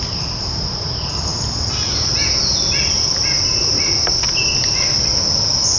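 Insects droning steadily as one constant high-pitched tone, with short high chirps repeating from about one and a half seconds in.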